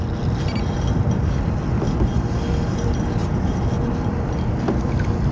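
Steady low rumble of wind on the camera microphone, with a few faint clicks.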